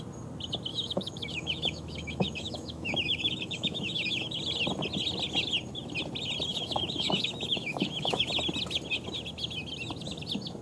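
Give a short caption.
A mixed-breed flock of two-week-old chicks peeping: rapid high chirps come in dense bursts, broken by a few short lulls.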